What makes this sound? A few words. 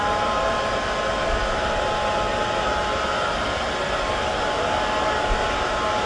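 hair dryer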